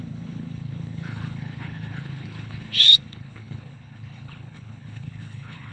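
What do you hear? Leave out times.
Low drone of a motor vehicle's engine, fading steadily as it moves away.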